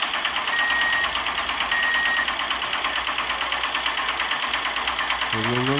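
Miniature model walking tractor's small motor running with a fast, even chatter as the tractor drives along.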